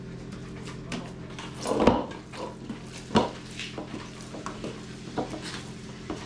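Tiri bread dough being worked by hand in a large metal bowl: soft handling sounds of the dough with scattered knocks and clinks of the bowl, the loudest a dull thump about one and a half seconds in and a sharp knock about a second and a half later. A steady low hum runs underneath.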